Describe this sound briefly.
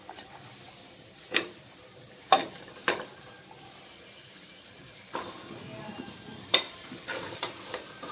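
Boiled mutton pieces dropped by hand into hot masala in an aluminium pressure cooker, with a low sizzle and a few sharp knocks.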